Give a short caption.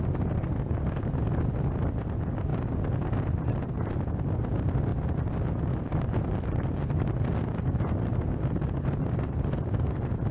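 Steady wind rush on a helmet-mounted action camera's microphone while riding a SYM Maxsym TL 508 maxi-scooter, with the scooter's engine and road noise underneath at an even, gentle pace.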